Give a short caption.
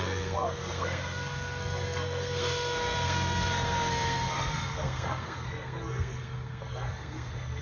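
SAB Goblin 700 electric RC helicopter with a Scorpion brushless motor, flying a 3D demo: a steady motor-and-rotor whine that holds one pitch throughout, with rotor noise swelling and fading as the helicopter manoeuvres.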